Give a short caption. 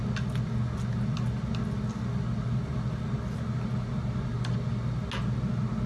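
Steady low hum in the room.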